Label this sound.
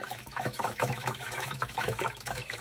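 pouring liquid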